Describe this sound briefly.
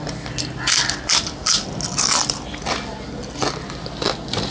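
A person chewing a mouthful of rice eaten by hand, mixed with crisp fried potato chips, close to the microphone.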